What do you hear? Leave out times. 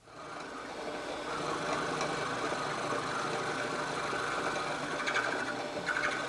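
A milling machine's end mill cutting a block of square bar stock: a steady cutting sound with a ringing whine, swelling briefly a few times.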